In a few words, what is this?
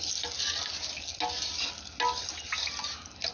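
pouring water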